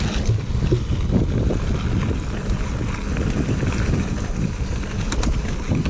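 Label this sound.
wind noise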